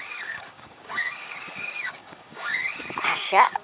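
A man's high-pitched wordless cries, three drawn-out calls, the middle one held steady for about a second and the last rising and wavering.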